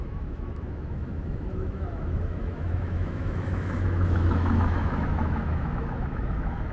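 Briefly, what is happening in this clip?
City street ambience.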